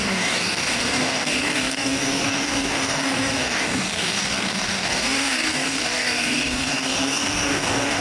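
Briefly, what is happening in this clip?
Tricopter's electric motors and propellers running in flight, heard from the onboard camera: a steady buzzing hum with a high whine over a constant rush of air.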